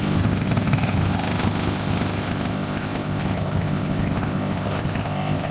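Small two-wheeler engine running hard while crossing floodwater, its pitch rising and falling as the throttle is worked. Under it is a steady hiss of heavy rain and fast-flowing water.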